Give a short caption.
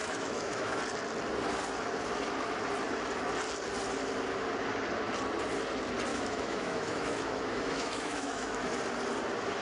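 A field of NASCAR stock cars with pushrod V8 engines racing at full speed, a loud continuous engine sound. Overlapping engine notes rise and fall in pitch as car after car goes by.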